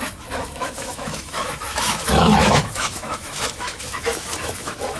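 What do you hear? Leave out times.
Two dogs play-fighting, panting heavily, with scuffling and a few louder short bursts of noise from the dogs.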